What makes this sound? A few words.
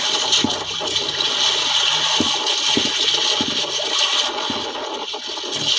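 water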